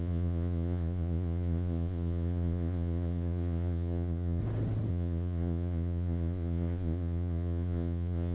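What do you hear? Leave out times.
Motorcycle engine running steadily at cruising speed, a constant low drone, with wind rushing over the microphone.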